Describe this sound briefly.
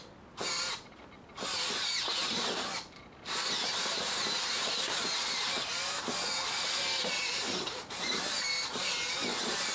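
High-torque servo motors and a geared stepper motor in a robotised Baby Born doll whirring as they drive its limbs and head. The whirring comes in stop-and-start runs separated by short pauses.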